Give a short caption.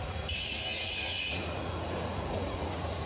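Makita DGA404 18V cordless 100 mm angle grinder cutting steel flat bars.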